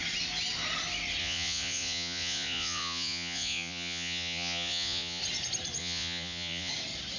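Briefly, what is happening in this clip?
Many caged pet birds, small songbirds and parrots together, chirping and squawking all at once in a dense, continuous chatter of high calls.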